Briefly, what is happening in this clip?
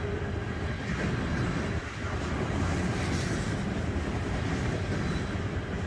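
Freight cars of a trash train rolling past close by: a steady loud rumble of steel wheels on rail, with irregular clacks as the wheels cross rail joints and a faint thin wheel squeal.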